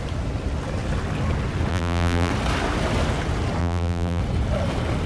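Wooden purse-seine fishing boat motoring past at close range: a steady low engine rumble mixed with the rushing wash of its bow wave.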